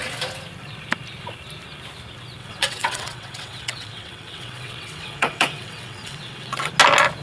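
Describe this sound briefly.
Knife chopping on a thick wooden chopping block.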